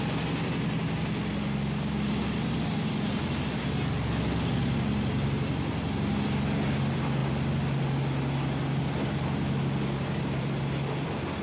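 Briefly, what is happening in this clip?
A D19E diesel-electric locomotive hauls a passenger train into a station: a steady, loud, low diesel engine hum, with the coaches rolling slowly past close by.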